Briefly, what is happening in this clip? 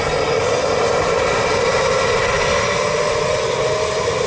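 Leonardo AW189 helicopter's twin turboshaft engines running, a steady turbine rush with a high whine that rises slowly and evenly in pitch as the engines spool up.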